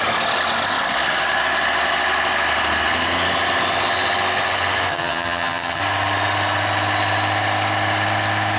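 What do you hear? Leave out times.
Cummins 5.9-litre turbo-diesel in a Dodge Lil' Red Express drag truck with straight-up exhaust stacks, running steadily and loud.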